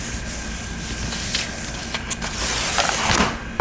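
Hands rubbing a sheet of paper pressed onto a Gelli printing plate, a soft steady rubbing hiss as the paper is burnished to lift the paint. Near the end a few sharp paper crackles as the sheet is peeled off the plate.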